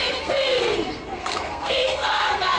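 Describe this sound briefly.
Squad of cheerleaders shouting a rhythmic cheer in unison, punctuated by sharp hand claps, with crowd voices mixed in.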